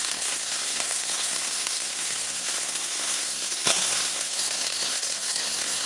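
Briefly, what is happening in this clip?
MIG welder arc sizzling steadily as the seams of quarter-inch steel plate are welded solid.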